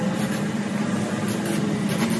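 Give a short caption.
Gravity-feed paint spray gun driven by compressed air, hissing as it sprays primer onto a steel table frame. A steady hum runs underneath.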